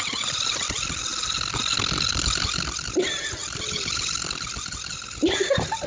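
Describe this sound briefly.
Chubby Puppies battery-powered pug toy running.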